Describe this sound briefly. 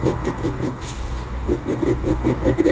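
Coloured pencil hatching on paper.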